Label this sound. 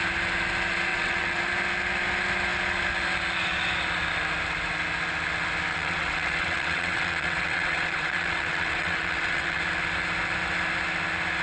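paramotor engine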